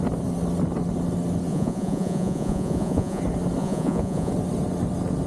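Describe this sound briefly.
Benelli 502C's 500 cc parallel-twin engine running at a steady cruising speed while riding, holding an even pitch, with wind noise rushing over the camera microphone.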